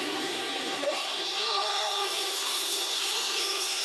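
Miter saw running, its blade cutting through a softwood 2x10 board with a steady sound; several steady ringing tones come in about a second in.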